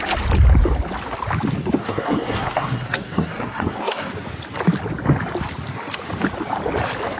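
Double-bladed kayak paddle dipping and pulling through calm water in repeated strokes, with splashes and drips, and wind on the microphone. A low thump about half a second in is the loudest moment.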